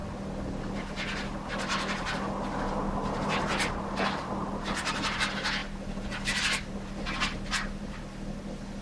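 Paintbrush strokes on a stretched canvas: a run of short, scratchy dabs and drags, faint, over a steady low hum.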